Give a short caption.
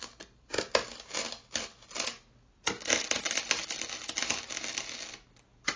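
Dry, coarse beach sand on sandpaper crunching as a flat metal blade presses and scrapes through it, in runs of dense crunching separated by short pauses.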